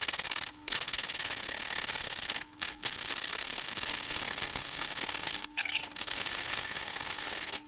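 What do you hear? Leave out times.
A lathe chisel cutting into a spinning, out-of-round green-wood blank.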